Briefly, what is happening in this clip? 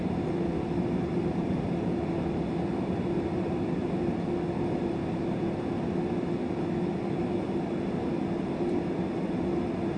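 Steady cabin noise inside a Boeing 767-400ER on the ground before take-off: the jet engines running at low power, an even rush with a constant hum.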